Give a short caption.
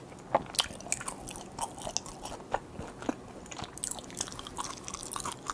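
Close-up chewing of hotteok dumplings, a quick uneven run of wet mouth clicks and crisp crunches as the food is bitten and chewed.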